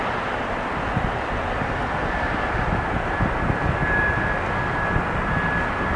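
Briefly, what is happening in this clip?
Airbus A318 airliner on final approach, its jet engines growing steadily louder as it closes in and passes low overhead, with a thin high whine over the rush.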